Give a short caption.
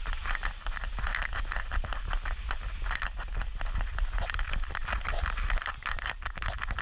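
Continuous rattling and knocking of a camera harness and leash hardware jostled by a small dog's trotting steps, over a steady low rumble of street traffic.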